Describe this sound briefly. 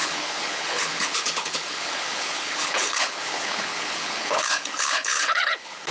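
Cordless drill-driver running in short bursts with a wavering whine, driving screws into the metal hinge brackets and the wood of a cabinet. Clicks and knocks from handling the tool and fittings come between the bursts.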